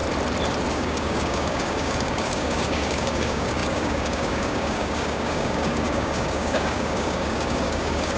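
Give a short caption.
Steady audience noise in a hall: many hands clapping together with crowd chatter.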